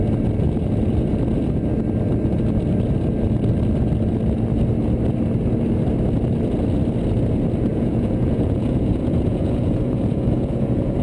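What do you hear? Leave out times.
XCitor paramotor engine running steadily in flight.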